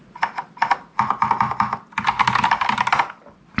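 Key presses on a Kinesis Advantage 360 split keyboard with Cherry MX Brown switches. A few separate keystrokes come first, then a fast run of clicking keys for about two seconds.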